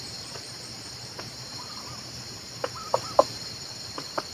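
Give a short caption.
Red junglefowl rooster clucking in several quick runs of short clucks, with a steady high-pitched insect drone behind.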